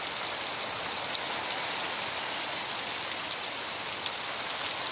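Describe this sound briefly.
Heavy rain falling steadily on wet bare earth: a dense, even hiss with scattered sharp ticks of single drops.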